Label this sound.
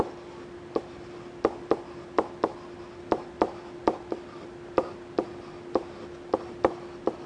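stylus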